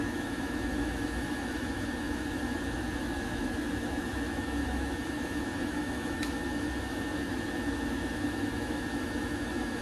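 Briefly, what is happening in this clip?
A parked 209 series electric train idling with its pantograph up: a steady whine and fan-like rush from its onboard electrical and cooling equipment.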